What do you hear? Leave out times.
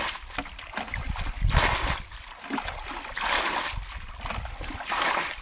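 Hands digging and scooping through wet mud and shallow water.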